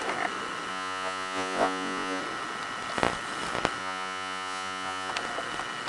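Steady electrical hiss with a faint high whine from the recording, broken by scattered light clicks and knocks, the clearest a little past the middle, as the camera is moved about among wooden roof trusses.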